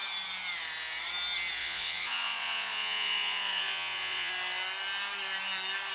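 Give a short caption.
Small grinder with a cut-off disc cutting through the steel ball cage of a constant-velocity joint: a loud, steady whine with a harsh hiss of metal grinding, its pitch wavering slightly.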